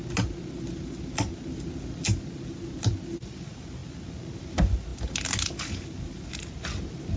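Red jelly slime being poked and pressed by fingers, making sharp pops about once a second. A brief squelch comes about five seconds in, and a few softer pops come near the end, over a faint steady low hum.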